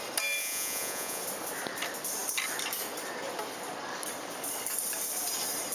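Hammer striking stone paving slabs: two sharp metallic clinks about a second apart, then a steady background hiss with a few faint taps.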